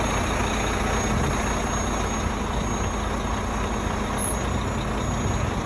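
Semi tractor's diesel engine idling steadily.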